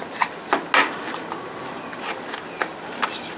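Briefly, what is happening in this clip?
Hands taking apart the switch box of an electric log splitter: a string of light clicks and knocks from the box and switch parts.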